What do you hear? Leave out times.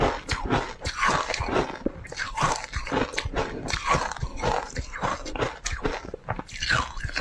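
Frozen ice discs being bitten and chewed, close-miked on a clip-on microphone: a dense, continuous run of crunches.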